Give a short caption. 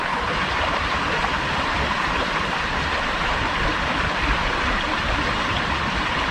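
A stream running steadily, its flow an even rushing babble.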